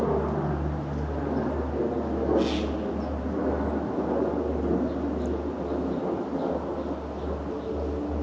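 Steady rumble of passing road traffic, one vehicle's pitch dropping as it goes by near the start. A brief high sound cuts in about a third of the way through.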